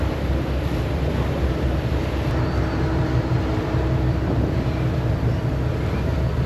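Passenger ferry's engine droning steadily while under way, with an even rushing noise over it.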